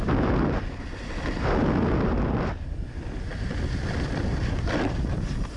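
Wind buffeting a GoPro's microphone as the rider moves under the kite, a low rumble that rises and falls in gusty surges, with a sharper hiss near the end.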